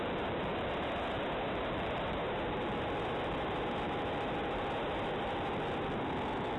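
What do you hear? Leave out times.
Steady rush of wind over a camera riding on a radio-controlled model aeroplane in flight. The motor's faint whine shifts a little in pitch underneath.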